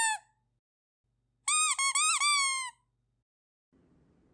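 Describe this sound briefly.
Rubber squeaky dog toy squeezed again and again: about ten bursts of high squeaks, each burst one to four quick squeaks with short gaps between.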